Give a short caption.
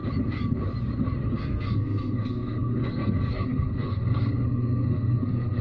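Vocal imitation of an electric train running, made entirely with a human voice: a steady rumble and whine with a regular, quick clickety-clack of wheels over rail joints.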